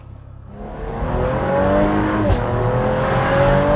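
The Ringbrothers' 1948 Cadillac coupe, running on ATS-V twin-turbo V6 running gear, accelerating onto the freeway. The engine note swells in after a quiet first second and climbs in pitch. It dips briefly about two and a half seconds in, as at an upshift, then climbs again over road noise.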